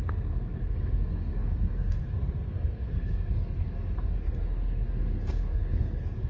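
Steady low rumble of a car rolling slowly, heard from inside its cabin, with a few faint clicks.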